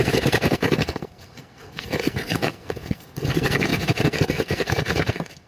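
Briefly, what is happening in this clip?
Gravel and dirt rattling in a classifier screen as it is shaken over a bucket, in three bouts of dense rattling with brief pauses between them.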